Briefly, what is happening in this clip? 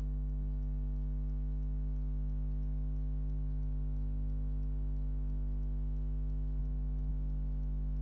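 Steady electrical mains hum from the washing machine, switched on abruptly just before and holding unchanged, with no drum tumbling.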